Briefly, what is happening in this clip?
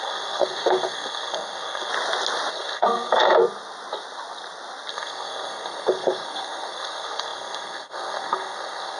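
Underwater sound picked up by a waterproof pocket camera in its housing.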